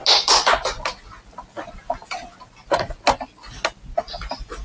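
Footsteps on a hard floor, heard as irregular sharp clicks and taps, the loudest cluster about a third of a second in and a few more around three seconds in.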